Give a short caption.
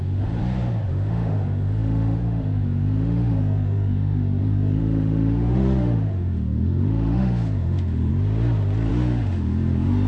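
Can-Am Maverick X3 side-by-side engine running under varying throttle while driving over rough trail.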